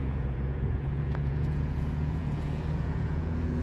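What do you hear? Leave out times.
Car running along a highway, heard from inside the cabin: a steady low engine and road hum.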